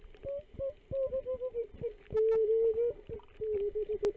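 A woman singing a wordless tune into her snorkel underwater, a muffled voice held in long notes that step down in pitch. Short low knocks sound throughout, with a sharp click about four seconds in.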